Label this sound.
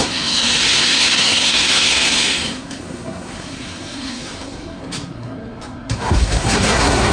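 curtains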